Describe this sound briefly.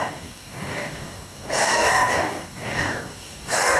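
A woman breathing hard under exercise effort, picked up close by a clip-on mic.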